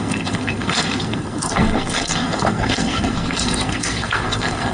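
Close-up eating sounds: a man slurping and chewing spicy cheese instant noodles, with scattered small clicks and wet mouth sounds, and a sudden louder sound near the end.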